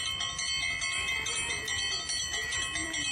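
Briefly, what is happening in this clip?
Temple bell rung rapidly and continuously.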